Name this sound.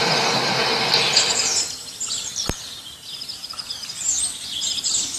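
train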